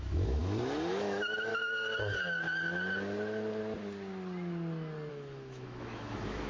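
Volkswagen Golf 7 GTI's turbocharged four-cylinder revving up hard, then tyres squealing for about two seconds as it powers through a corner. After that the engine note falls steadily as the driver eases off.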